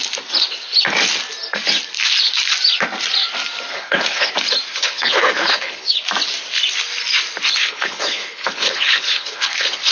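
Stone roller crushing wet tomatoes, chillies and turmeric on a flat grinding stone (Nepali silauto and lohoro): irregular crunching, squelching and stone-on-stone scraping, with many short clicks throughout.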